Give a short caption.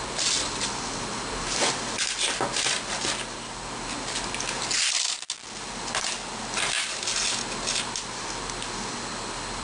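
Ultrasonic cleaner with small airsoft gun parts in its basket, running with a steady low hum and a hiss, broken by many irregular sharp clicks and ticks.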